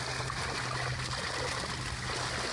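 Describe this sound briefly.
Water streaming and trickling out of the mesh of a fishing keepnet full of fish as it is hauled up out of the canal.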